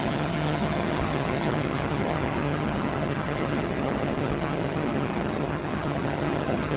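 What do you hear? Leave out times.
Boeing 747 jet engines running: a steady, loud rumble with a thin high whine that rises slowly in pitch throughout.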